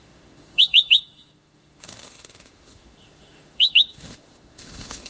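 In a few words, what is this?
bulbul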